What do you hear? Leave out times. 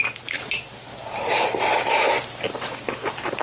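Close-miked chewing of a fresh-cream mocha bun.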